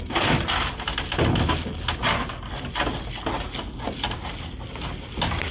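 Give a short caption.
Irregular clicks, knocks and plastic rattles of an HP 4001 laser printer's covers and parts being handled during fuser removal.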